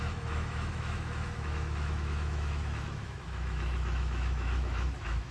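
A heavy vehicle engine running steadily with a low rumble, over the rush of fast-flowing floodwater.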